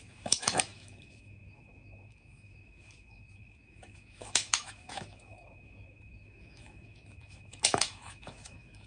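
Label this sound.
clicker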